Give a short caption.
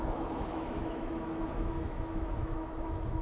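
Electric bike motor whining steadily at cruising speed, as a hum of several fixed tones, over wind rushing across the microphone and tyre and road noise.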